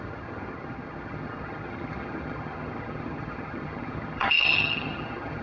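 A click and a single short, high beep from the CNC's LCD controller buzzer, about four seconds in, as its menu knob is pressed; otherwise faint room hiss.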